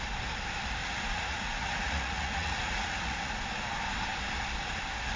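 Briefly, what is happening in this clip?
Motorcycle riding at a steady speed: wind buffeting on the microphone over the engine's steady running.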